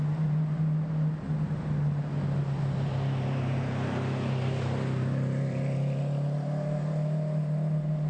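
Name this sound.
car engine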